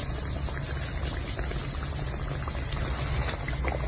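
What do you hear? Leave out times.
Hot oil bubbling and crackling in a wok as a round of dough deep-fries and puffs up, with hot oil spooned over it from a wooden spatula.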